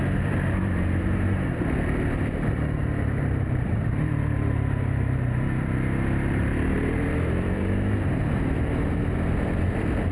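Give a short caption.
Can-Am DS 450 ATV's single-cylinder four-stroke engine running under way. Its pitch rises and falls again and again as the rider accelerates and eases off.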